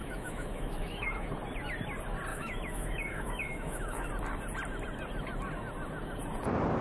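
Small songbirds chirping and trilling: short sweeping chirps and a fast trill of repeated notes over a steady background hiss. About six and a half seconds in this gives way to a louder, even rushing noise.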